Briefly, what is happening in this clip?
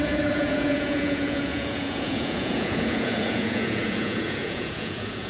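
ET22 electric locomotive approaching and passing at speed with a freight train of tank wagons, the wheels rolling and clattering over the rails.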